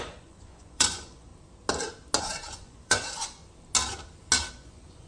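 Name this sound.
spatula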